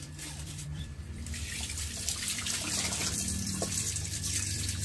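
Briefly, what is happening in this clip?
Water running steadily from a tap.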